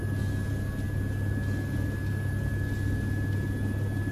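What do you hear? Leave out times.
Helicopter turbine engine and rotor running on the ground, heard from inside the cockpit.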